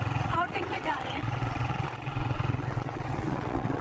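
Motorcycle engine running steadily under way, with road noise. A brief vocal sound from a person comes in about a second in.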